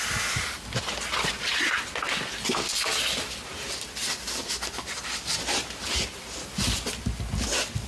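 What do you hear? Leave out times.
Handling noises of a sanding belt being changed on a belt grinder that is not running: scattered clicks, knocks and rustles as the belt is fitted and the tension arm is moved.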